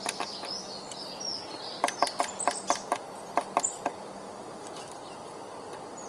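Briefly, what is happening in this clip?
A blue tit tapping and pecking at its wooden nest box in quick runs of sharp taps, repeated several times, with high chirping bird calls alongside some of the runs.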